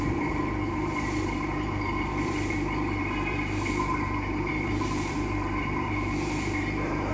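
Vacuum forming machine running: a steady mechanical hum, with a soft hiss swelling and fading about every second and a bit.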